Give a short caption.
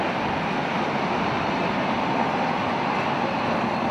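Steam locomotive K153 and its train approaching and passing, the running sound growing louder, with two whistle blasts, one long and one short, as the engine draws near.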